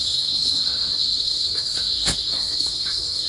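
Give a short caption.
A steady, high-pitched chorus of insects, pulsing slightly, with a few faint knocks scattered through.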